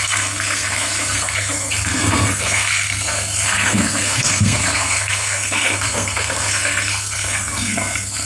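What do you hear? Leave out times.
Chicken pieces deep-frying in a pot of hot oil, sizzling and bubbling steadily.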